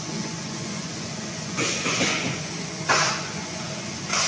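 Automated assembly machine running with a steady low hum, broken several times by short hisses typical of pneumatic valves venting compressed air.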